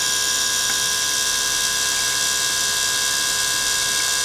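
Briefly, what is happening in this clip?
Small circulation pump running steadily, pushing water and air bubbles through a tank: a steady whine of many tones.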